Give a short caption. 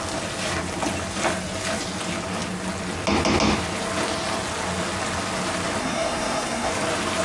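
Chicken in a thick sauce sizzling gently in a wok while cream is stirred in, with a steady low sizzle. Clusters of sharp knocks and scrapes from a spoon and spatula against the metal pan come a few times.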